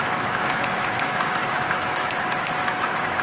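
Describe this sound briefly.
HO scale model freight cars rolling past on the track: a steady rolling rattle of small metal wheels, broken by frequent sharp clicks.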